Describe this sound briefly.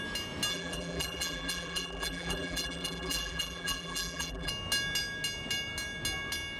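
Canadian Pacific freight train's cars rolling past at speed, the wheels clacking over the rail joints in a quick, continuous rhythm, with a steady high-pitched ringing tone above the rumble.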